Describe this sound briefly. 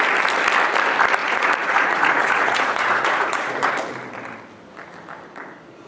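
Audience applause: many people clapping.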